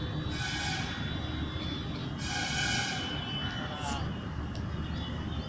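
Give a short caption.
Outdoor ambience.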